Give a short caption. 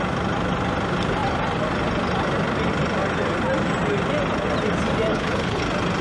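A steady mechanical hum, like an idling engine or machinery running, over outdoor background noise.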